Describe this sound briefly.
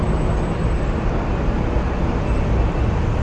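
Manhattan street traffic: the steady low rumble of buses, trucks and cars running past.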